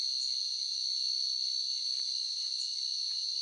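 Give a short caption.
Night insect chorus, a steady, shrill, unbroken high-pitched buzzing of many insects, crickets or similar, with no break.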